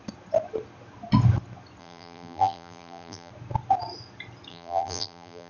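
Soft, wet chewing and lip-smacking of a person eating fish moqueca and rice by hand: scattered short smacks and clicks, the loudest about one and a half seconds in.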